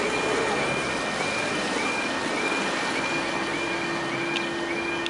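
Level crossing warning alarm sounding, a warbling two-tone repeating about twice a second, which warns that the barriers are about to come down for a train. Steady hiss of road traffic passing underneath it.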